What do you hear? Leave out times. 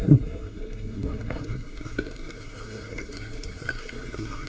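Underwater recording: a muffled low rumble of water against the camera housing with a steady hum of a boat engine carried through the water.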